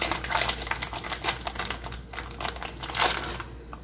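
Plastic bag crinkling as it is handled, a dense run of small crackles that thins out about three and a half seconds in.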